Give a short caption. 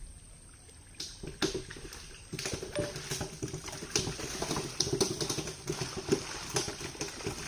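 Hands and legs splashing and sloshing through shallow muddy water as men grope by hand for fish.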